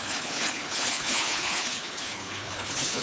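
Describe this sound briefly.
Automatic rebar mesh welding machine running.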